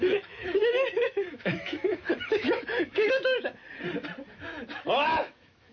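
Men laughing hard in repeated bursts of chuckling and snickering, with a few words mixed in; the laughter dies down near the end.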